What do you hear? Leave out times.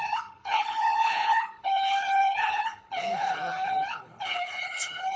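Injured puppy crying in pain.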